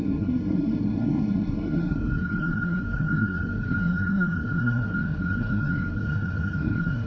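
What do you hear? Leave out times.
Cabin noise inside a Boeing 767-400ER in flight.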